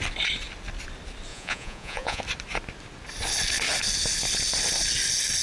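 Ground firework fountain spraying sparks: scattered pops and crackles, then a steady hiss that starts about three seconds in.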